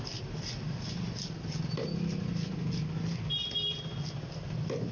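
A heavy curved cleaver chops through a large fish onto a wooden chopping block: three sharp chops about two seconds apart, over a low steady background hum.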